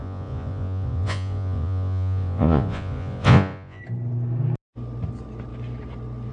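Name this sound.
spatula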